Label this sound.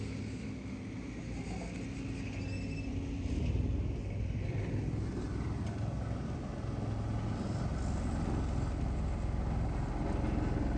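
construction machinery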